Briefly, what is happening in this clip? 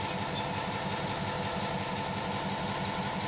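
Diesel switcher locomotive's engine running steadily with a fast, even throb as it moves slowly along the track.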